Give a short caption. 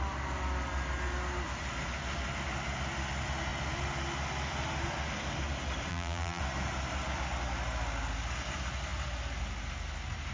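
A dump truck's diesel engine runs steadily while its hydraulic bed raises to tip a load of sand.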